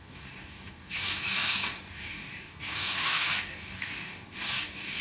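Servo motors of a small Robi humanoid robot whirring in three short bursts as it walks forward.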